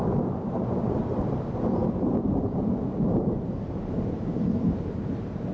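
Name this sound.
thunder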